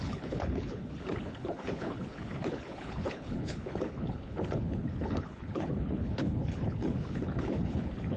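Wind buffeting the microphone in a low rumble, with small waves slapping irregularly against the boat's hull, about one or two slaps a second.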